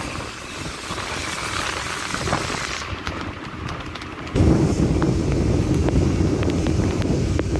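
Sound of riding a motorcycle on a rain-wet road, heard from the rider's camera. A steady hiss of tyres and rain spray with scattered small clicks gives way abruptly, about halfway through, to loud low wind rumble buffeting the microphone.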